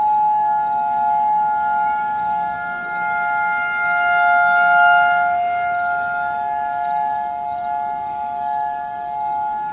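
Federal Signal outdoor warning sirens sounding a steady tone during a tornado siren test. Several sirens at slightly different pitches overlap, holding their pitch while swelling and fading in loudness.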